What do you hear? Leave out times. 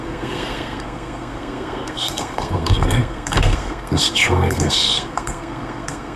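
Computer keyboard keystrokes and mouse clicks, scattered and irregular, over a steady low hum.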